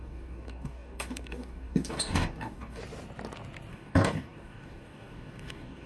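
A few sharp knocks and clicks over a steady low hum, the loudest about four seconds in.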